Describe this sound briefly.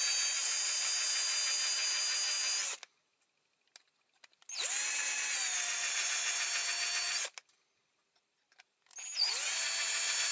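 Electric drill whining in five short runs, each spinning up to a steady pitch, as a small bit drills out the rivets holding a diecast toy car's metal base. Between the runs there are pauses with faint handling clicks.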